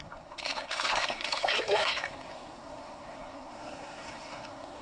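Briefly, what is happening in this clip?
Hooked crappie thrashing and splashing at the water's surface beside a boat, in irregular bursts.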